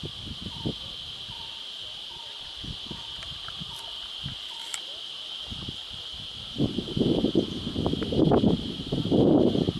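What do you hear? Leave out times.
Wind buffeting the camera microphone in gusts.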